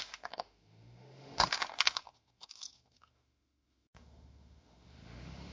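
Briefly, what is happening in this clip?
A car tyre rolling slowly over small objects on asphalt and crushing them, in several separate takes. A low tyre rumble carries clusters of sharp cracks, snaps and crunches of breaking plastic and packaging.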